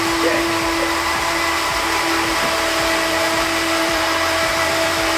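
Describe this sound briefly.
Countertop blender motor running steadily at speed, blending a thick fast-food mixture, with a constant whine over the rushing motor noise.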